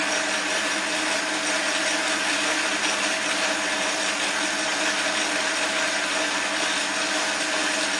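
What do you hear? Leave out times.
Small bench metal lathe running at 440 RPM with a steady gear whine as a TCMT carbide insert turns a mild steel bar at medium feed.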